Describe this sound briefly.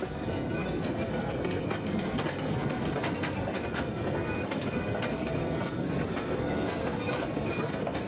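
Narrow-gauge freight cars rolling slowly past on jointed track, a steady rumble broken by frequent clicks and clanks from the wheels and couplers.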